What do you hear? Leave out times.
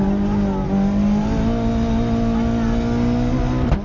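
Renault Clio Williams rally car's 2.0-litre 16-valve four-cylinder engine heard from inside the cabin, running hard at high revs, its pitch rising and falling with the throttle and gears.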